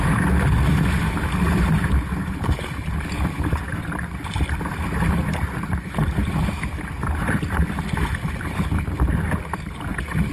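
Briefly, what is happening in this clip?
Choppy sea water splashing and sloshing against the bow of a Perception Essence 17 sea kayak as it is paddled through waves, with wind buffeting the microphone.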